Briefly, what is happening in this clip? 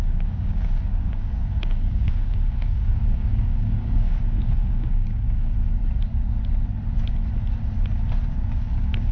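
Low, steady rumble of a Mitsubishi Pajero on the move, engine and road noise together, with scattered light clicks.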